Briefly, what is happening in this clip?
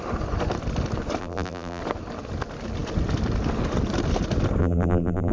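Wind buffeting the action camera's microphone on a fast mountain-bike descent. Over it come many small clicks and knocks from the bike rolling over rough, stony ground.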